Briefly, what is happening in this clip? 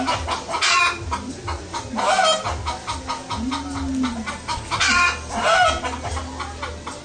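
Bird calls: about five short calls.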